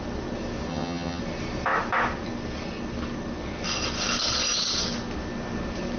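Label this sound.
candy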